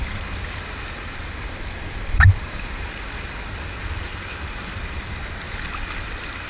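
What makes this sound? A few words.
river rapids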